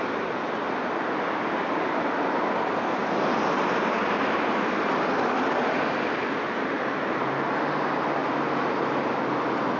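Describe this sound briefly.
Steady road and traffic noise while driving along city streets.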